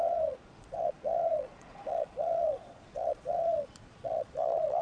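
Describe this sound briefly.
Spotted dove cooing ('gù').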